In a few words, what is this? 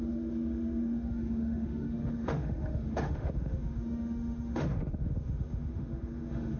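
excavator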